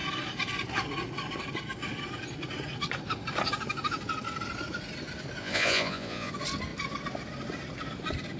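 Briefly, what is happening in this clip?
Battery-powered RC model van's electric motor and gears whining, the pitch rising and falling as it speeds up and slows. Light scuffs and clicks run through it.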